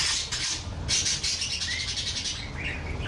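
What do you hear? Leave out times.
Budgerigar singing a long warble.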